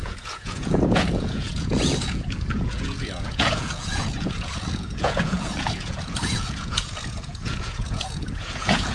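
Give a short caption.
Wind buffeting the microphone over the wash of water around a boat at sea.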